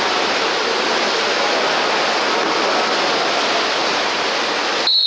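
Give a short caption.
Steady noisy wash of pool water and splashing during a water polo game.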